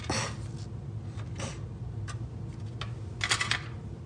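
A few light clicks and taps of hard plastic model-kit parts being handled and set down on a metal tray, the loudest cluster near the end.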